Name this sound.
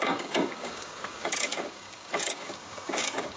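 spanner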